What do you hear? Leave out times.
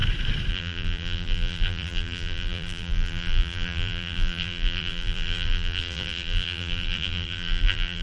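Mountain bike on the move, its tyres giving a steady hum, with wind buffeting the camera's microphone.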